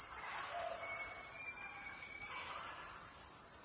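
Rainforest ambience: a steady, high insect drone of crickets or cicadas, with a few faint whistled bird calls in the first half.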